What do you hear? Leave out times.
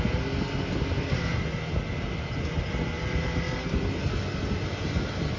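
Side-by-side UTV engine running on a trail drive, its pitch rising and falling with the throttle over a steady rumble of the ride, with a few sharp knocks.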